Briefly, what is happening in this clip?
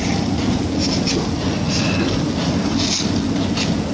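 Cloth rustling and rubbing in a few short scrapes as fingers push the gathered fabric tube of a dori along its needle.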